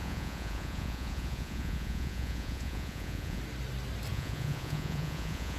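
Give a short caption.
Steady low rumble and road noise of a moving motor vehicle.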